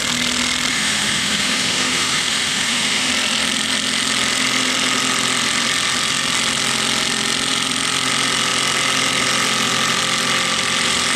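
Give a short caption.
Cordless impact wrench running a gear puller's forcing screw to pull a gear off a conveyor shaft: five short bursts.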